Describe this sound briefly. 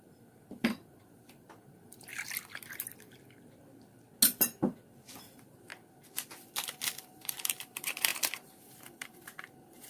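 Kitchenware handling at a drinking glass: a series of clinks and knocks as ice cubes go into the glass.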